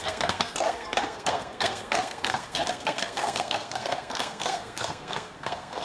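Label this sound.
horse hooves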